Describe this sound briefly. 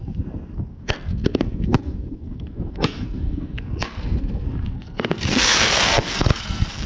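Two 500 g consumer fireworks cakes firing together: a rapid, irregular series of sharp launch shots and bursting reports over a low rumble.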